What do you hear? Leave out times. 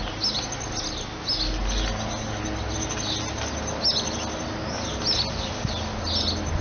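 Small songbirds chirping.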